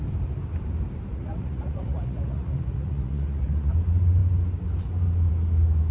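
Low rumble of city traffic, with a heavy vehicle's engine growing louder about four seconds in and then easing off near the end.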